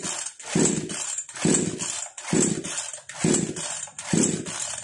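A 58 cc two-stroke chainsaw's recoil starter is pulled seven times, about once a second with a short pause near the end. Each pull turns the engine over with a whirring rasp, and it never fires: the saw will not start even with a new spark plug fitted.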